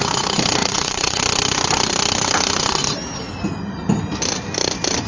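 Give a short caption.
Handheld electric demolition hammer chipping reinforced concrete, hammering continuously with a steady high whine.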